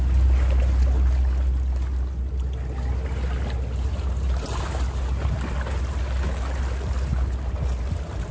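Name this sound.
water waves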